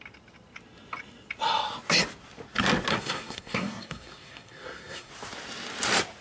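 A man's heavy breathing: a run of short, forceful breaths and exhalations, several over about five seconds, starting one and a half seconds in, as he strains at awkward, fiddly work.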